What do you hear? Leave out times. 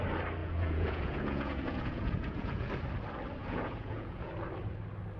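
Vought F4U Corsair's radial piston engine and propeller droning loudly as the warbird makes a low pass.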